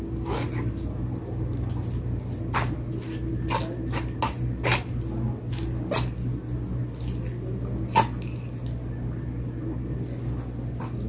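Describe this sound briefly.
Close-up mukbang eating sounds: wet chewing and irregular lip smacks and mouth clicks of someone eating palabok noodles and calamares, over a steady low hum.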